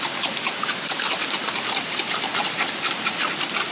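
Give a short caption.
A group of raccoon-like animals making many quick, high chirps and squeaks, mixed with short clicks.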